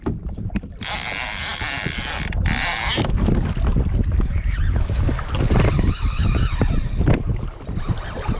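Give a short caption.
Wind buffeting the microphone on a fishing kayak at sea.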